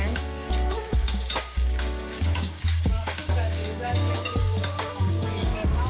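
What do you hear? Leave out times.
Onions frying in oil in a stainless steel pan, sizzling, while a metal spoon stirs them with frequent light scrapes and clicks against the pan.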